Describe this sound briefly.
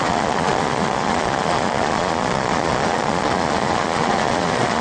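Water rushing steadily down shallow cascades over stepped rock terraces, a loud, even rush of white water.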